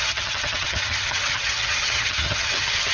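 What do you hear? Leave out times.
Chicken pieces searing in hot oil in a frying pan, a steady sizzle.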